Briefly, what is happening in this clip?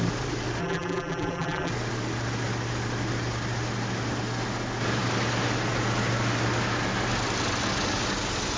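Automatic car wash heard from inside the car: a steady machinery hum that shifts in pitch a few times, over the hiss of water spraying on the windows.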